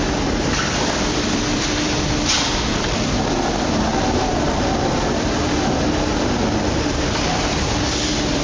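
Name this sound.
machinery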